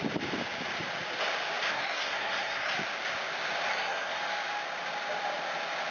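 Pressurised water fire extinguisher discharging: a steady rushing hiss of its jet spraying onto gravel.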